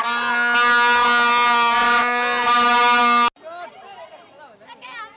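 Plastic toy trumpets blown by children, a loud steady held blare that cuts off abruptly about three and a half seconds in; after it, children's voices and shouting.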